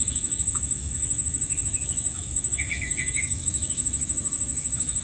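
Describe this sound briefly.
Outdoor ambience: a steady high-pitched whine over a low rumble.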